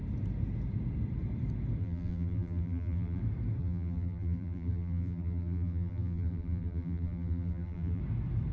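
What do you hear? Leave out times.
Boeing 737 cabin noise on final approach with flaps down: a steady low rumble of engines and airflow, with a faint high whine.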